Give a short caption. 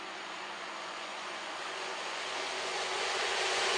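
EP07 electric locomotive hauling a passenger train, approaching and passing.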